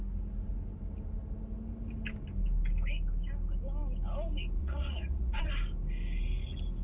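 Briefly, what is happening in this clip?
A phone's ringback tone as a call goes out.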